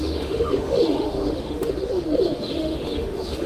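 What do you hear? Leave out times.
A flock of domestic pigeons cooing continuously, with higher-pitched chirping over the top.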